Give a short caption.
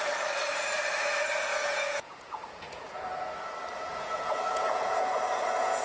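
Container freight wagons rolling past close by, wheels running on the rails with a steady squeal.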